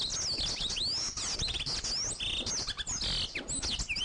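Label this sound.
birdsong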